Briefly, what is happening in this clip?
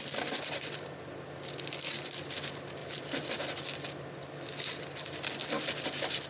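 A kitchen knife slicing through fried chicken katsu, its crisp breadcrumb crust crunching and crackling with each cut, the blade knocking on the cutting board through paper towels.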